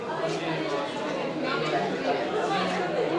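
Chatter of several people talking at once, their voices overlapping.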